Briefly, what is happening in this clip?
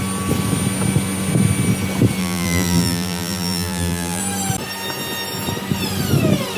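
Woodworking power tool running against hardwood: several high, squealing whines that slide in pitch over a steady low hum, with scattered knocks.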